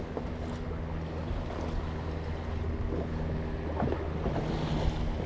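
Electric trolling motor running with a steady hum, over wind buffeting the microphone and choppy water lapping at the small plastic hull.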